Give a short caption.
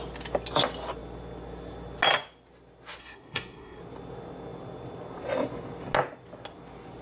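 Irregular metallic clinks and taps as a two-piece aluminium swimbait mold is unbolted and taken apart on a workbench: steel bolts and the aluminium mold plates knocking and being set down, with a few louder clanks, over a faint steady hum.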